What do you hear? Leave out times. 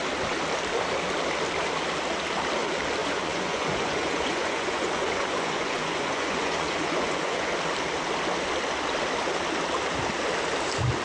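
Steady rushing of a fast stream current running over riffles.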